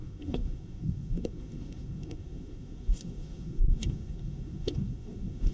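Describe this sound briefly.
Fishing rod and spinning reel being handled.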